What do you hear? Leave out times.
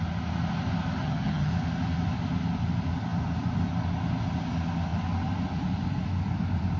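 Yanmar 850 rice combine harvester running steadily as it cuts rice: a low, even engine drone.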